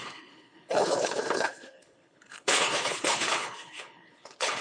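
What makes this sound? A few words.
charcoal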